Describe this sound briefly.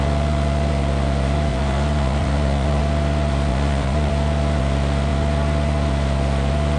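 Steady drone of a helicopter's engine and rotors, with a constant whine over a low rumble and hiss, heard from on board.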